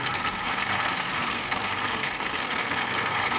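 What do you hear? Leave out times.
Pre-war Mamod Minor 1 toy live steam engine running steadily under steam: a fast, even chuffing from its single oscillating cylinder over a constant hiss of steam.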